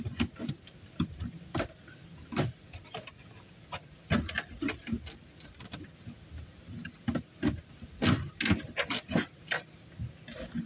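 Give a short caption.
Hands handling wires and small parts inside a plastic enclosure: irregular clicks, taps and small knocks.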